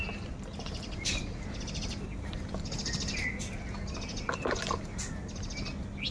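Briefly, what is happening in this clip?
A flock of house crows feeding together, giving short scattered calls and caws over sharp clicks and taps.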